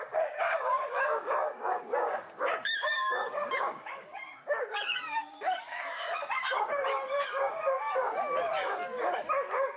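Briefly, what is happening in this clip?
Many huskies screaming, yipping and howling at once in a continuous, loud din.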